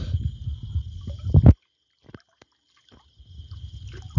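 Hands sloshing and splashing in shallow river water while grabbing fish, with low, irregular rumbling and knocks close to the microphone and a louder knock about one and a half seconds in. The sound then cuts out completely for about two seconds before the sloshing resumes.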